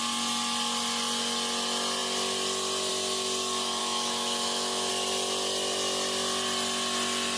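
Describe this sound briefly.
Chevrolet Vega wagon doing a burnout: the engine is held at high revs with the rear tyres spinning on the spot.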